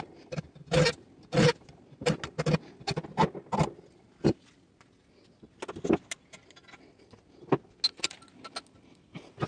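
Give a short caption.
Irregular metallic clinks, clacks and rattles of air-conditioner parts being handled during scrapping. They come in clusters with short pauses, and no power tool is running.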